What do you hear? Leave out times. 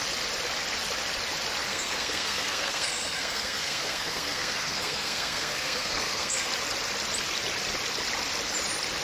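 Steady rushing of running water, with a few faint ticks.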